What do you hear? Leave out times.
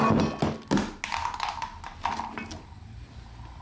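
Telephone ringback tone of an outgoing call, heard through the phone's speaker.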